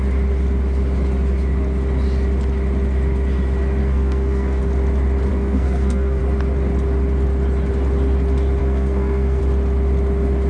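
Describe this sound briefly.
Steady low drone of a moving train heard from inside the carriage, with a steady humming tone above it.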